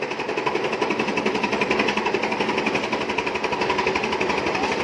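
Mini chaff cutter running and chopping green fodder, its blades cutting in a rapid, even rhythm. It grows a little louder over the first two seconds as fodder is fed in.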